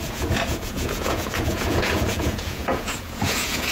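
Damp kitchen sponge rubbed back and forth on a painted drawer front, wiping off chalk-marker drawing: faint, irregular scrubbing strokes.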